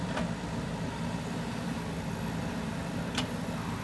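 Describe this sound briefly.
Diesel engine of a JCB backhoe loader running steadily under work, with a few sharp knocks spread through.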